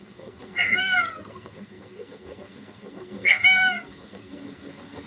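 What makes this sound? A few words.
cat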